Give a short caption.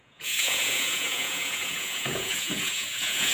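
Kitchen tap running water into a plastic bowl of rice in a stainless steel sink, filling it to soak the rice while a hand stirs the grains.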